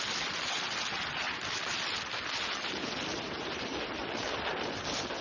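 Strong wind buffeting the microphone: a steady loud rush with quick gusty flutters throughout.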